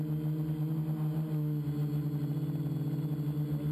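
Multicopter's electric motors and propellers humming steadily, heard up close from a camera mounted on the craft. Partway through, the pitch dips slightly and the hum beats in a fast flutter as the motors change speed.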